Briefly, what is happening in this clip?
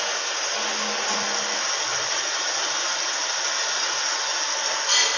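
Metro metal lathe running with a steady whirring hum.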